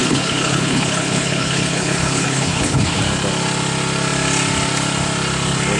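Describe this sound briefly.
A small engine running steadily, an even drone with a constant pitched hum that does not rise or fall.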